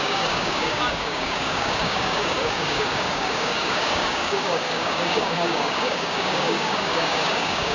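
Heavy rain falling as a steady, unbroken rush, with the indistinct chatter of a crowd underneath it.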